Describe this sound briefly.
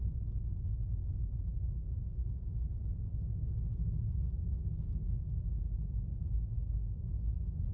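Steady low rumble of a car driving on a paved road, heard from inside the cabin: engine and tyre noise.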